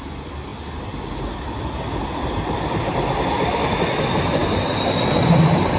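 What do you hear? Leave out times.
A Siemens Combino low-floor light-rail train passes close by, its wheels rumbling and clacking over the rails.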